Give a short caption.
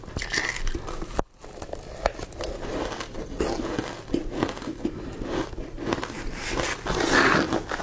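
Close-miked crunching and chewing of crushed ice coated in matcha powder: a dense, steady run of crisp crunches as the ice is bitten and ground between the teeth.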